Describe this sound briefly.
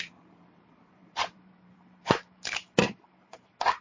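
Short sharp clicks and taps of trading cards and stiff plastic card holders being handled and set down on a table.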